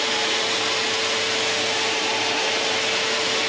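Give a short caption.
A homemade scarf-cutting machine runs continuously as its sanding disc cuts a fine scarf on thin aircraft plywood. Vacuum cleaners run with it, one holding the sheet down by suction and one extracting the dust, and the machine has a steady whine. A low hum from the power drill on the machine comes and goes.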